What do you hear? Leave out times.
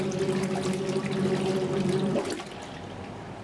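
Kuppet twin-tub portable washer agitating a full load in soapy water: the wash motor hums as the pulsator churns and sloshes the water.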